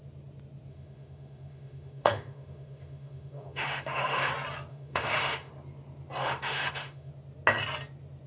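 Slotted metal spoon stirring onions and chillies in heating water in a pan, scraping along the pan in a few rasping strokes, with sharp clinks of the spoon against the pan now and then. A steady low hum runs underneath.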